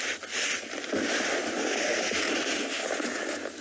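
Dry grass rustling and scraping as a male leopard drags a heavy warthog carcass through it. The rustle grows louder about a second in, then eases off near the end.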